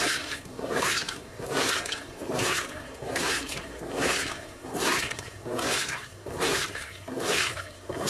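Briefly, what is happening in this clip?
Mueller Energy 8 kg top-load washing machine in its wash cycle, the agitator churning a load of whites back and forth in the water.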